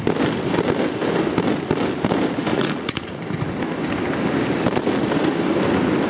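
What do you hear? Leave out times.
A fireworks display going off.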